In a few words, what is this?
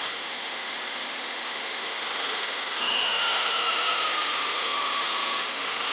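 angle grinder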